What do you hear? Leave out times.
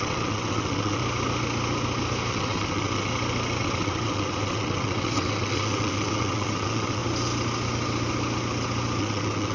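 Crown MCH PJ-2000 Star combine harvester running steadily in place, a continuous engine hum with no change in speed.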